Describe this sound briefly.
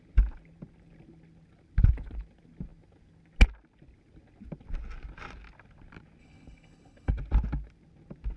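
Underwater sound heard through a GoPro's waterproof housing on a chum pot.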